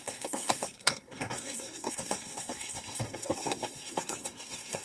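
A spatula stirring and scraping coriander seeds, cumin and dried red chillies as they dry-roast in a metal kadai: a quiet, steady run of small scratchy clicks and rattles.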